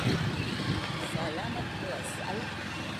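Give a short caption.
Engine and road noise from a moving vehicle on the road.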